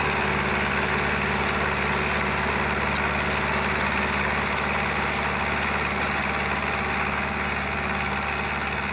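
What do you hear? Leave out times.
Tractor diesel engine running steadily under load while it pulls a plough through the soil.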